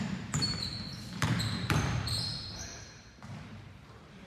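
A basketball being dribbled on a hardwood gym floor, with about five sharp bounces in the first two and a half seconds and one more near the end, each echoing in the hall. High squeaks run among the bounces, typical of sneakers on the court.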